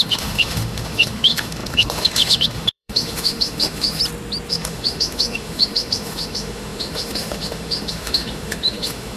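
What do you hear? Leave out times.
Several week-old chicks peeping: a constant stream of short, high cheeps, many birds overlapping.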